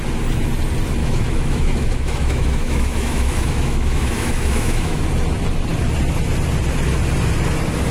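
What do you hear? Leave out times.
Truck engine running steadily on the move, with tyre and wind noise on a wet road, heard from inside the cab.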